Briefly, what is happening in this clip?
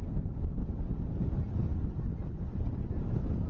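Gusty mountain-top wind buffeting the camera microphone: a loud, constant low rumble.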